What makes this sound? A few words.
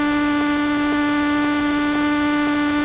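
alternator whine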